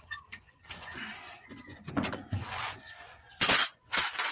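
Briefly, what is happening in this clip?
Metal clinks and clicks of a box-end wrench working the bolts of a Suzuki Multicab's clutch pressure plate as it is unbolted from the flywheel.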